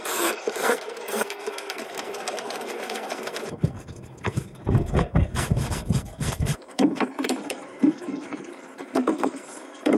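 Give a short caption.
Plywood sheets being handled on a table saw top: a run of knocks and scrapes as the sled base is set down and worked.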